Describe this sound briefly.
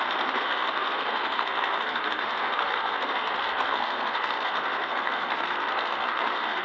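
Steady hiss of static from a portable Eton radio's speaker, with no programme audio on the channel.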